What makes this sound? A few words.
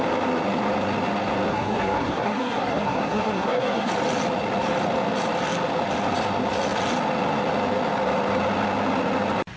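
wood planer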